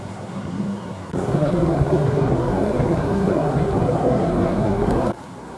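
Steady engine-and-road rumble of a motor vehicle close by. It starts abruptly about a second in, runs loud and even, and cuts off suddenly shortly before the end.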